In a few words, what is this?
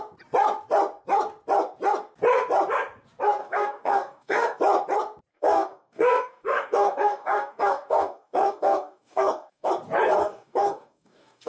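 dog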